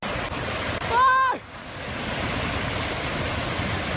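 Loud, steady rush of fast-moving water, with a person's brief high-pitched shout about a second in.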